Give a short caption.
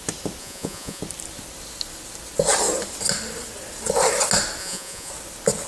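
Wooden spoon stirring mini marshmallows in a metal pot.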